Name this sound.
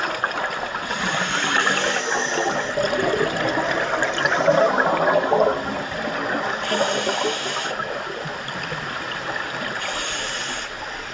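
scuba bubbles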